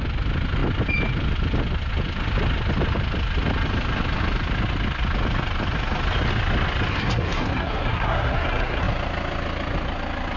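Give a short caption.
Case IH Farmall 75C tractor's diesel engine running steadily while the tractor handles a round bale on its front loader.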